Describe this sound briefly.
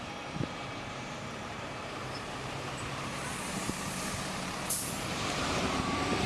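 Diesel buses idling and pulling away in city traffic.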